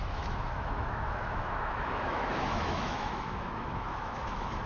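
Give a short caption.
Wind buffeting the bike-mounted camera's microphone over the hiss of bicycle tyres rolling on a wet road.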